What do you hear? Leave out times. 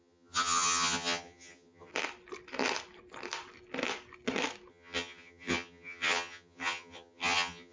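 Tanghulu being eaten.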